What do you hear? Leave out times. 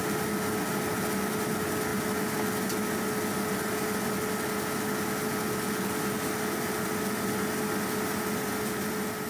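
Cabin noise inside a Boeing 787-9 Dreamliner in its climb after take-off, heard at a window seat over the wing: the steady rush of its Rolls-Royce Trent 1000 engines and the airflow, with a constant low hum and a fainter higher whine.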